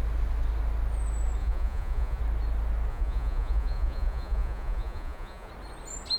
Hohenkammer, 德國 Germany - In the woods
In the woods, Birdsong